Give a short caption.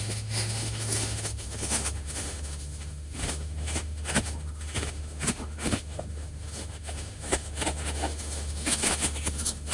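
A knife cutting and prying into the fibrous boot of a sabal palm, with dry fronds and palm fibre crackling and tearing.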